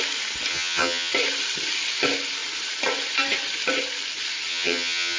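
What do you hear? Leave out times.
Metal spoon stirring and sautéing sliced onions, tomato, green chilli and curry leaves in a stainless steel pan.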